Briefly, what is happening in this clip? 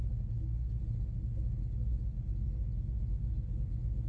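A 1970 Chevrolet Chevelle's engine and exhaust running steadily, the sound lying low and even with no revving or gear changes.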